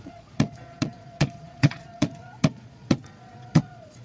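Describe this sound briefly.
Wooden club pounding a lemongrass stalk on a plastic tub lid to bruise it.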